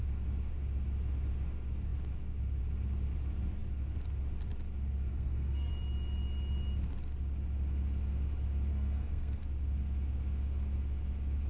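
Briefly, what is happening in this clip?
Class 840 RegioSpider diesel railcar running along the track: a steady low rumble of engine and wheels on rail.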